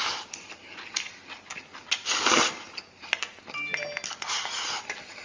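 Eating sounds: food slurped off chopsticks and chewed, loudest about two seconds in. Around three and a half seconds in, chopsticks clink against a stainless-steel bowl with a brief metallic ring.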